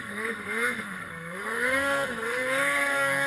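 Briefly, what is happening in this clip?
Snowmobile engine revved in several short blips.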